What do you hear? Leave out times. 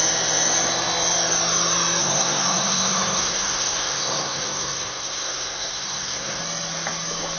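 Syma S111G micro RC helicopter's small electric motors and coaxial rotors whining.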